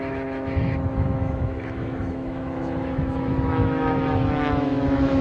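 Engine and propeller of a radio-controlled model stunt plane droning steadily while it flies a knife-edge manoeuvre. Part of its tone falls in pitch over the last couple of seconds.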